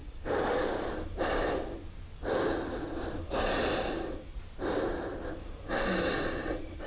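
A woman breathing audibly in and out while holding a balancing yoga pose, short breaths coming about once a second.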